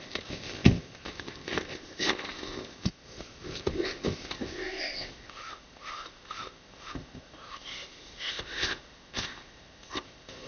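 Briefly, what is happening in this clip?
Rustling and rubbing of a quilted blanket and bedding as it is shifted and pulled up, with scattered small clicks and scrapes of handling.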